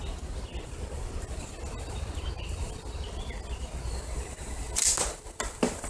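A slingshot shot: the rubber bands of a forged extended-fork slingshot snap sharply on release about four and a half seconds in, launching a 3/8-inch steel ball. Under a second later come two quieter knocks as the ball reaches the target area.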